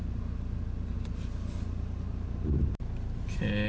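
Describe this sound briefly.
Truck engine and tyre noise heard from inside the cab as it drives slowly along a road.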